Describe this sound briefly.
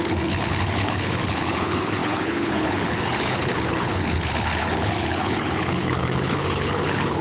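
Engines of several full-size demolition derby cars running and revving together, with occasional bangs of cars hitting each other.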